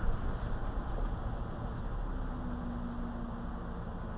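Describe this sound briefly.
Mercedes-Benz Citaro C2 city bus idling steadily at a stop, heard from behind.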